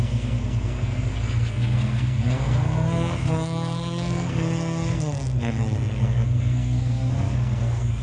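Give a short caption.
Engines of old Lada saloon cars revving up and down over and over as the cars drift.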